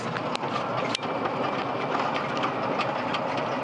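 A vehicle running along a road, heard from on board: steady engine and ride noise with rattling and a few sharp clicks.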